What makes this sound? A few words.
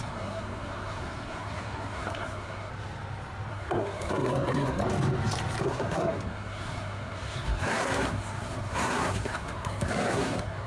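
fossil handling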